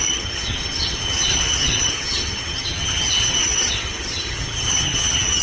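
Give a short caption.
Rainforest insects droning.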